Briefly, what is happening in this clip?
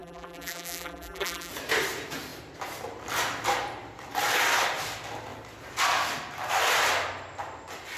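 Hand-sanding dried wall putty with sandpaper.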